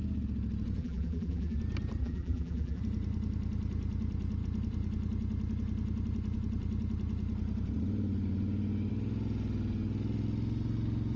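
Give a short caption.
Can-Am Outlander 850 XMR ATV's V-twin engine running under way.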